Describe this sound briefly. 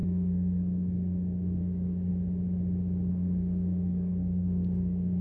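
Fishing boat's engine running steadily on deck, a constant low hum that does not change.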